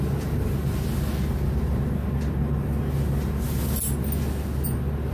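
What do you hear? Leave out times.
Steady low room hum.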